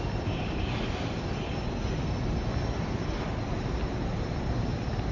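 Steady low rumble of city street ambience, with no distinct events.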